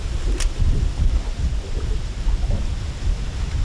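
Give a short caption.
Wind buffeting the microphone in low, uneven gusts.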